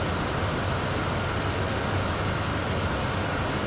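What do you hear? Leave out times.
Steady cockpit noise of a twin-turbofan Beechcraft Premier 1A business jet in descent: an even rush with a low hum underneath.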